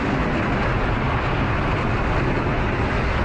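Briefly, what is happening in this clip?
Lightning Racer wooden roller coaster train running at speed on its wooden track, a loud steady rumble of wheels on the track mixed with wind rush over the ride-mounted microphone.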